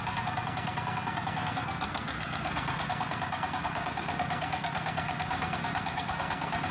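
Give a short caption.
Single-cylinder diesel engine of a crawler guardrail pile driver running with a fast, even knocking beat.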